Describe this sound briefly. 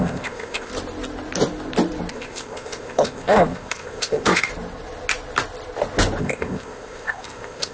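Close-miked eating: irregular sharp clicks and crackles of biting and chewing food, with a faint steady hum underneath.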